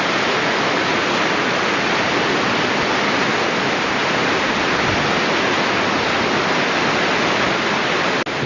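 Floodwater of a swollen river rushing through the arches of a stone bridge: a loud, steady rush. About eight seconds in it changes abruptly to a lower, uneven rush with wind buffeting the microphone.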